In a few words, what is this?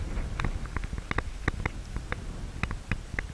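clicks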